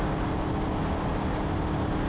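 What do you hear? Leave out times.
Honda VFR800's V4 engine pulling steadily at cruising speed, heard from on the bike over a steady rush of wind.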